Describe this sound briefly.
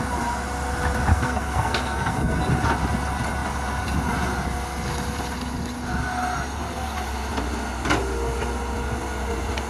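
Kobelco hydraulic excavator's diesel engine running steadily under load, its hydraulic tone shifting up and down in pitch as the boom and bucket move. The bucket scrapes and knocks through rocky soil.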